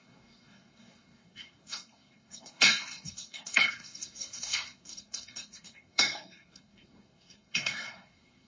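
A utensil clinking and scraping against a baking pan while lasagna is dug out: a string of sharp clinks from about one and a half seconds in until near the end, the loudest few a second or so apart.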